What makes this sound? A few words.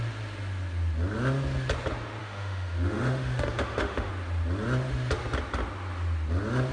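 car exhaust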